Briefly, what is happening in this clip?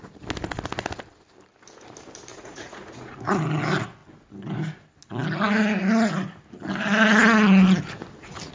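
Dogs wrestling and growling in repeated bursts.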